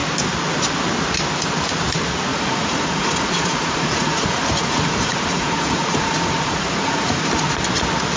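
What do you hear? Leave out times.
Sharp clicks and knocks of a curved metal blade against a wooden stick and the ground.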